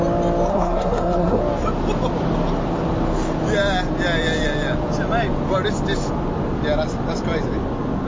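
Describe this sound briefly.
Tuned BMW M2 Competition's twin-turbo 3.0-litre straight-six, fitted with upgraded TTE turbos for about 710 hp, heard from inside the cabin under full throttle. The engine pitch climbs through each gear, with three upshifts where it drops sharply before climbing again. After the third shift the engine eases off as the driver lifts.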